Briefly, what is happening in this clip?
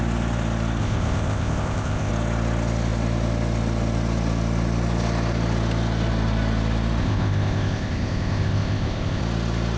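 John Deere 318 garden tractor's air-cooled twin-cylinder engine running steadily, driving the front snowblower as it throws snow out of the chute.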